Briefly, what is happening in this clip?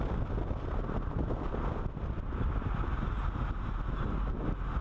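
Heavy wind buffeting on the microphone and road noise from a car at speed.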